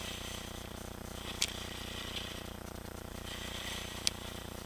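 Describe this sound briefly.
Skis hissing faintly over packed snow in a run of turns.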